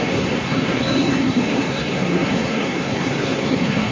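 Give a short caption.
Heavy rain pouring down steadily over a street.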